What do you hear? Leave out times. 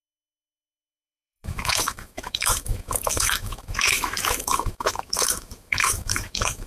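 Close-miked chewing and wet mouth sounds of a person eating roti with chicken masala curry, a dense run of small clicks and smacks.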